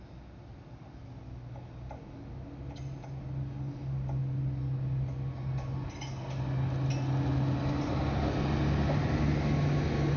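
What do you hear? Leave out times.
A DD200 diesel-electric locomotive pulling a train away under power.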